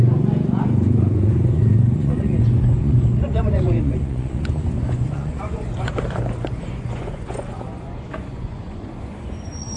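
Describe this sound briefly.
Steady hum of a motor vehicle's engine over road and wind noise.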